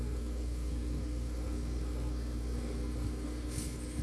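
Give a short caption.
Toshiba 13-inch CRT TV/VCR combination powering up.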